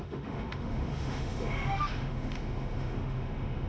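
Detroit DD15 inline-six diesel of a Freightliner Cascadia truck starting up, heard from inside the cab: the engine catches at the start, builds over about a second, then settles into a steady idle.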